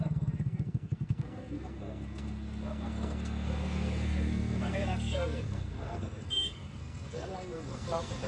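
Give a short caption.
TVS Ntorq 125 scooter's single-cylinder four-stroke engine running through an aftermarket silencer held to the exhaust outlet, loud and shifting in pitch as the throttle is worked.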